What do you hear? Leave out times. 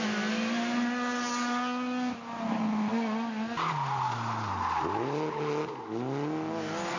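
Rally car engines running hard, one car after another. The revs climb, drop back in sudden steps as the driver changes gear, and fall away off the throttle into the bends before picking up again.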